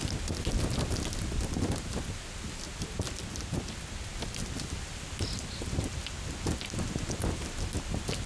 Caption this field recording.
the barrier tape around a small grasland und a tree flutters in the a moderate breeze. (tech: SD702 2xNT1a)